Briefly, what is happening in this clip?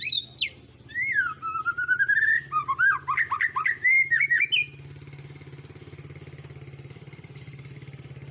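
A young white-rumped shama (murai batu), just past its spotted juvenile plumage, sings loudly in bursts of rapid, varied whistled phrases mixed with sharp high notes. There are three main bursts.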